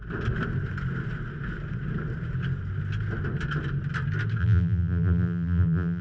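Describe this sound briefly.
2003 Ford Taurus race car's V6 engine running hard, heard from inside the car.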